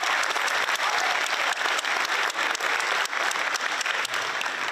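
Crowd applauding: many people clapping densely and steadily, the cheering from just before having died away.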